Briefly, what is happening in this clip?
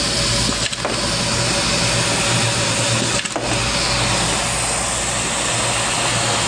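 Pneumatic hand-held clip setter gun installing push nuts (self-retaining expansion nuts) into a plastic instrument-panel sub-structure.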